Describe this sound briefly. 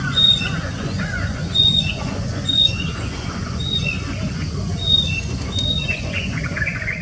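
Birds chirping outdoors.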